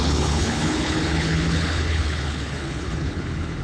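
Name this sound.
vehicle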